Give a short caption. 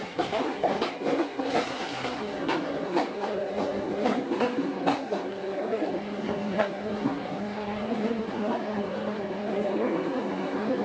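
Passenger train coach running along the track, heard from inside the carriage: a steady rumble and hum.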